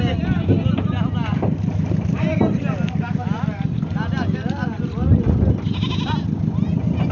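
Engine of a wooden river boat running at a steady, low, pulsing drone, with voices talking over it.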